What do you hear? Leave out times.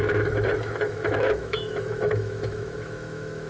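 Onboard sound of a Volkswagen rally car.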